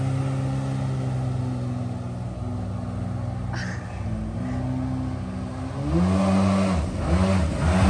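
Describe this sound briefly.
Small jet boat's engine running at a steady speed.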